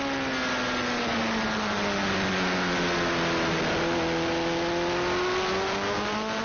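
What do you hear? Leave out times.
Onboard sound of a Honda sport motorcycle lapping a racetrack.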